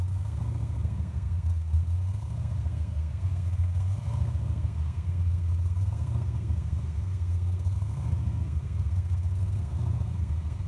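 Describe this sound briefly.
Mustang race car's engine being started.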